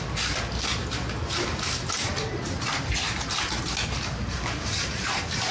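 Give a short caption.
A knife cutting under a pirarucu's thick, scaly hide as the hide is pulled away from the flesh.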